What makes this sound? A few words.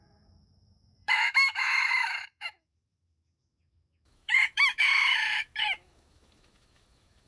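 rooster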